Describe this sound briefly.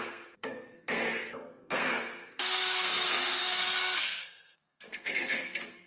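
Several sharp metal strikes on a steel plate, each ringing out.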